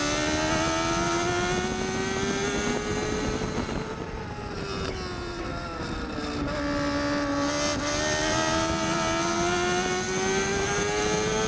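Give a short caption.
TQ midget race car's engine heard on board at racing speed.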